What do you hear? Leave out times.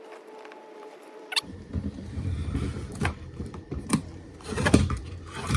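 A few sharp clicks.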